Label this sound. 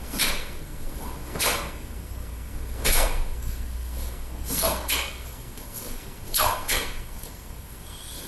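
martial arts uniform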